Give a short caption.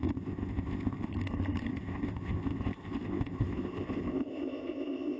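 Four-stroke single-cylinder engine of a Honda CRF150 dirt bike running under varying throttle, its pitch rising and falling as the rider works the trail, mixed with wind and rolling noise.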